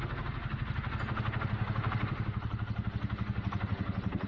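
CH-47 Chinook tandem-rotor military helicopter flying overhead: a steady, rapid, even beat of rotor blades over engine and turbine noise.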